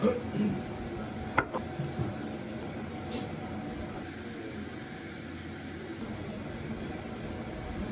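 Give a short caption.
Steady hum of a small eatery's room tone.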